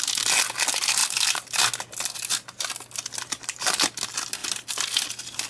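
Foil Pokémon booster pack wrapper crinkling and tearing in the hands as the pack is opened. The dense crackle thins out near the end.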